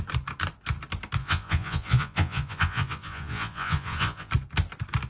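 Typing on a Redragon K628 Pollux 75% mechanical keyboard fitted with red linear switches: a rapid, continuous stream of keystrokes.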